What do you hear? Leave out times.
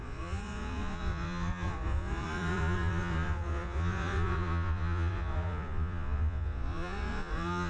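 Minimotard's single-cylinder engine at racing speed, picked up by the onboard camera: the revs climb in repeated rising sweeps through the gears and fall away several times when the throttle closes into corners. A steady low wind rumble runs underneath.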